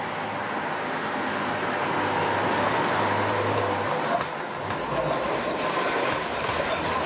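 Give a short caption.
Electric light rail car passing close by on street track and running into a tunnel: a steady rumble of wheels on rail.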